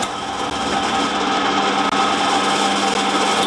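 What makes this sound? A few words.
drill press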